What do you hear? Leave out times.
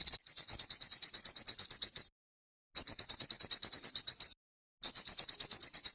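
Olive-backed sunbird singing.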